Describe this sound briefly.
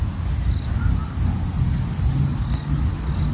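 Crickets chirping.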